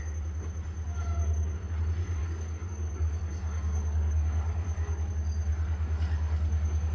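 Slow-moving freight train with a caboose backing past: a steady low rumble from the train, with faint wheel squeals.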